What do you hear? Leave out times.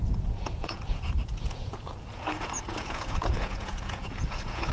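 A mountain bike being handled and set off on a dry dirt trail: scattered clicks and knocks over a low wind rumble on the microphone.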